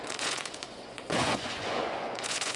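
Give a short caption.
A 25-shot firework cake firing.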